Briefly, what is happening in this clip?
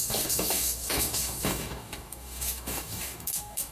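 Flaxseeds being dry-roasted in a metal kadhai: a metal spoon scrapes and clinks against the pan as the seeds are stirred, with the seeds crackling as they roast.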